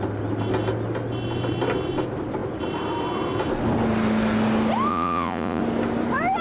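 Young women whooping and shouting with joy as they ride bicycles, with a car driving past along the road. One long rising-and-falling 'woo' comes about five seconds in, and more shouts come near the end.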